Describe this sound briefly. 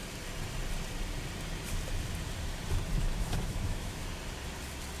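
Road and engine noise inside the cabin of a moving 2015 Renault Duster.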